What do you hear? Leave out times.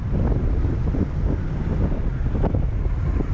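Kymco Xciting 250 maxi-scooter's single-cylinder engine running while riding in city traffic, its pitch rising and falling with the throttle.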